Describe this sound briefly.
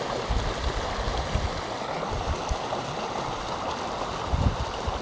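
Steady rush of a small creek's flowing water, with a few low thumps.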